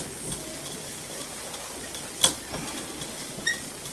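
A few faint taps and clicks of a dry-erase marker drawing on a whiteboard, the loudest about two and a half seconds in, over near silence.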